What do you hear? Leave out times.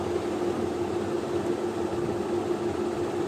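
Room tone: a steady hiss with a constant hum running through it.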